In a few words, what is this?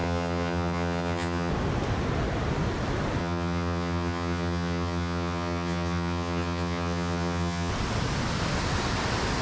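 waterfall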